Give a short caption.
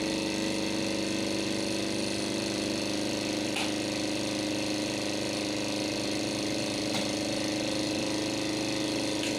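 Small model Stirling engine, heated by an alcohol lamp, started with a flick of its flywheel.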